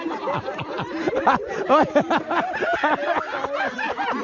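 A group of people laughing and chuckling together, many voices overlapping.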